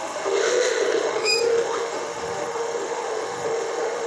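Dental suction tip running in the patient's mouth: a steady hiss over a low hum that sets in about half a second in. A brief high-pitched ping sounds about one and a half seconds in.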